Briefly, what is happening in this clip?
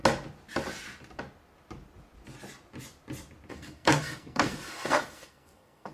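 Irregular rubbing and scraping handling noises as a wooden fingerboard ramp is moved about on a table, a series of short scrapes with quieter gaps between them.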